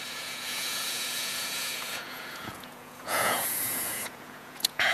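A person breathing out heavily close to a microphone, two long hissing exhales, the second shorter and louder.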